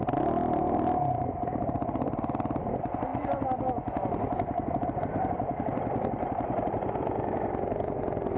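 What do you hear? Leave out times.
Dirt bike engines running at low speed on a rough trail.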